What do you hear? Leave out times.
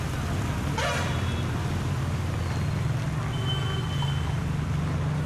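Road traffic on a wet street: a steady low hum of vehicle engines.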